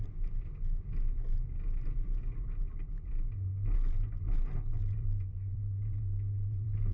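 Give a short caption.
Off-road vehicle's engine running steadily as it drives over rough, rutted mud, with frequent knocks and rattles from the jolts.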